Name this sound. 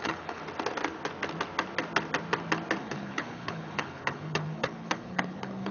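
finger tapping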